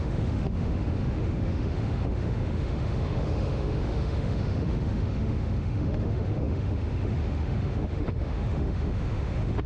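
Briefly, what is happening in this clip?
Steady, heavy wind buffeting the microphone of a handlebar-mounted camera while riding at speed, with faint wavering tones underneath now and then.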